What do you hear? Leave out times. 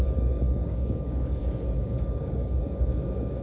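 Inside the cabin of an Airbus A320-family airliner rolling on the ground before takeoff: the jet engines and the roll make a steady low rumble, with a thin steady whine above it and a few faint ticks.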